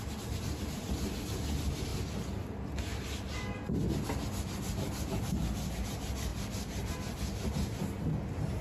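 Wooden rolling pin rolling out thin dumpling wrappers on a floured wooden board: a steady rubbing rumble, with a few knocks, the loudest about three and a half seconds in.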